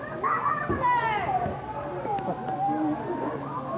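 Young children's voices calling and squealing while they play, with long, high, wavering cries. A thump sounds right at the start, and a low thud about a second in.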